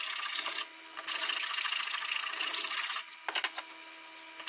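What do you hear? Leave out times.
Hand filing on a steel blacksmith's hammer-chisel head held in a bench vise.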